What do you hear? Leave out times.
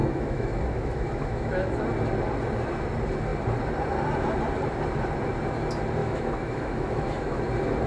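Gornergratbahn electric rack railcar running downhill on its Abt rack line, heard from inside: steady rumble of wheels and rack drive.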